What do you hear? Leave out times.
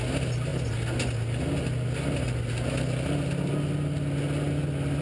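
Off-road vehicle engine running steadily under way over sand, with a constant rumble and wind noise. The engine note steps down and back up a few times as the throttle changes.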